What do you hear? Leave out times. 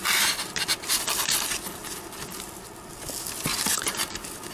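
Hand-working sounds: steel pliers gripping and bending staple legs through thick felt.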